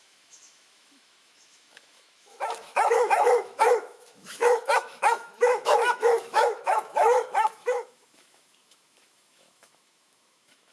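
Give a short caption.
A dog barking.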